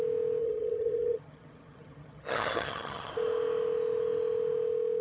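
Telephone ringback tone: a steady tone rings for about two seconds, pauses, then rings again for about two seconds. This is the sound of an outgoing call ringing at the other end, not yet answered. A short burst of noise falls in the pause.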